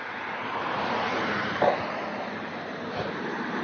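Road traffic on a wet road: a steady hiss of tyres on wet pavement that grows louder, with one short sharp blip about two seconds in.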